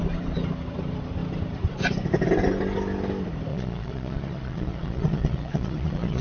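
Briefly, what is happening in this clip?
Motorcycle engine running steadily amid street traffic.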